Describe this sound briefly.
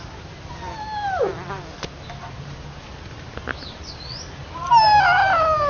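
Tabby cat meowing.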